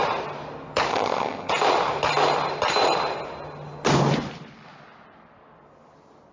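Gunfire: five shots about half a second apart, each with an echoing tail, then about four seconds in a single louder, sharper blast from a 300 Winchester Magnum bolt-action rifle, a Ruger American Go Wild fitted with a muzzle brake.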